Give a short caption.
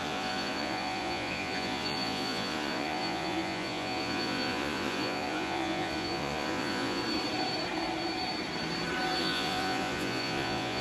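Shark Flex stick vacuum running steadily, its motorized floor head pushed back and forth over rugs and bare concrete. A thin high whine sits over the motor's airy rush.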